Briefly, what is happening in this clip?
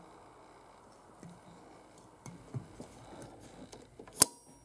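Hand-handling noise of a glass ceiling-light bowl being fastened onto its threaded metal stem.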